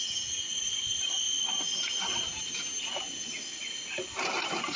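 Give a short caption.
Steady high chirring of insects, with scattered knocks and scrapes as a cut forked branch is set against a tree trunk as a ladder.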